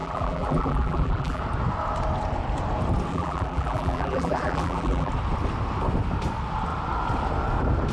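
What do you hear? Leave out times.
Wind buffeting the microphone while a Penn spinning reel is cranked under load, reeling in a hooked stingray.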